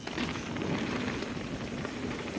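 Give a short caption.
Mountain bike riding down a dirt and rock trail: tyres rolling and crunching over the ground, with the bike rattling and clicking over bumps. The steady rush breaks off in a few brief lulls.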